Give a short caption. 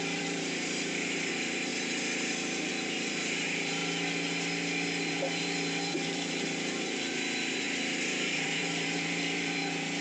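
A steady mechanical hum, like an engine running at idle.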